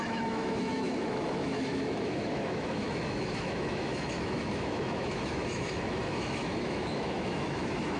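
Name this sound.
freight train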